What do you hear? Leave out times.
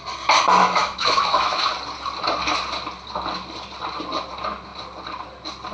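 Dishes being washed by hand in a kitchen sink: a sponge scrubbing a ceramic mug.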